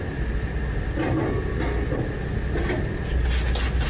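Countertop toaster oven door and rack handled with a few soft knocks and clatters as bread rolls go in. Near the end come several quick squirts from a plastic trigger spray bottle, misting the bread with water before toasting so it doesn't dry out.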